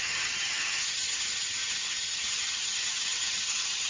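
Handheld angle grinder with a thin disc grinding into the edge of a steel plate, a steady hiss of disc on metal. It is cutting a shallow groove in the plate as weld preparation.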